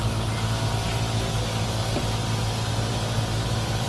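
A motor or engine running steadily at constant speed: a low, unchanging hum.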